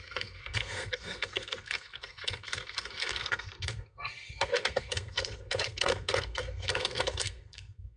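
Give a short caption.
Runs of rapid small clicks and taps from a precision Phillips screwdriver working the screws out of a laptop's plastic bottom cover, with brief pauses between screws.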